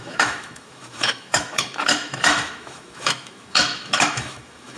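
Hand ratchet clicking in short irregular runs, about two sharp metallic clicks a second, as it turns bolts on a Farmertec 372 chainsaw crankcase.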